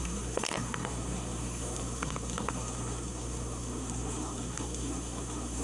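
A steady low electrical hum of several even tones, with one sharp click just under half a second in and a few faint ticks after it.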